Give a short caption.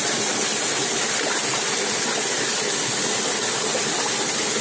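Shallow stream running fast over rocks: a steady rush of water.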